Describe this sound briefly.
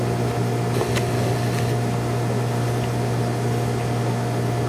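Steady low mechanical hum of aquarium equipment running, with a few faint ticks.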